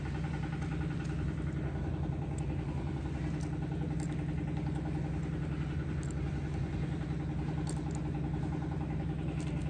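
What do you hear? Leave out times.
A motor running steadily with an unchanging low hum.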